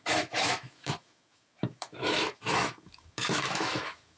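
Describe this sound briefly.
A rotary cutter is drawn through a knit baby garment along an acrylic ruler on a cutting mat, in groups of short rasping strokes.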